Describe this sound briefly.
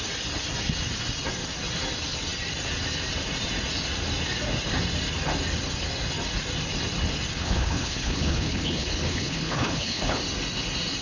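Steady hiss and low rumble of a small steam locomotive's train on the move, heard from the open wagon behind it, with a few faint clicks.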